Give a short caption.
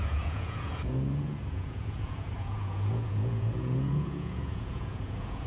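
Tuk-tuk (auto rickshaw) engine running and revving through traffic, heard from the open passenger cab, the engine pitch rising and falling several times as it speeds up and slows. These things rattle.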